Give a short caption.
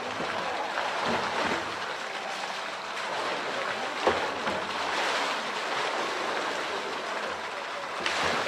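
Water pouring steadily into a pool, with splashing as a polar bear plays with a blue plastic barrel in the water, and the barrel knocking against the pool's ledge a few times.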